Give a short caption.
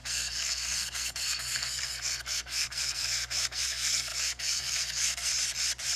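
Parrot nestlings begging.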